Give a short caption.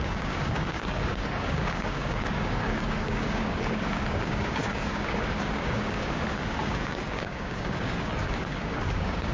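Steady rain falling, with scattered sharp drip-like ticks at irregular intervals over a low, uneven rumble.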